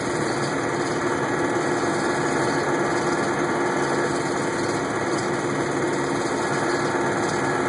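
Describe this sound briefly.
Film projector running: a steady mechanical whirr with a constant low hum, unchanging throughout.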